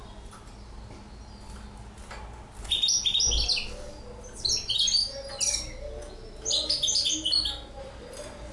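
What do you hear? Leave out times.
A six-month-old caged hybrid finch singing.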